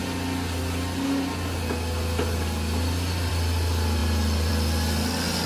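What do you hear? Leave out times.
Caterpillar 330D2 hydraulic excavator's diesel engine running under digging load as the bucket scoops and lifts soil.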